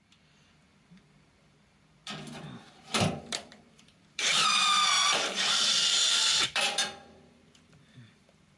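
Cordless blind rivet gun setting a large rivet in thin sheet steel. There is a short whir and a few clicks, then its motor runs with a loud whine for about two seconds and stops with a couple of clicks.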